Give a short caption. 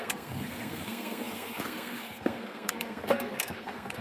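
Mountain bike riding fast down a dirt trail: tyres rolling over dirt and rock with wind rushing over the microphone, and scattered sharp clicks and rattles from the bike.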